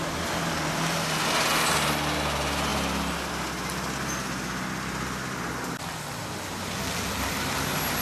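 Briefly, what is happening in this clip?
City street traffic: passing cars' engines and tyre noise as a steady wash.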